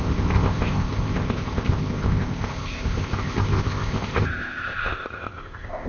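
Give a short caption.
Wind buffeting the microphone over the rush of water from a boat running at speed.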